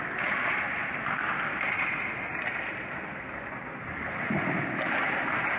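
Ice hockey skate blades scraping and carving on the ice, with a few sharp clacks of sticks and puck.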